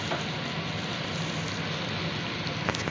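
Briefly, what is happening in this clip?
Clay tagine of chicken and vegetables simmering in its broth on a gas stove: a steady sizzling hiss, with two sharp clicks.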